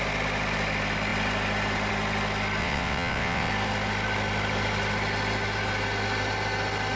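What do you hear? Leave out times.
Black currant harvester running steadily: a continuous engine hum with a faint high whine from the machinery above it.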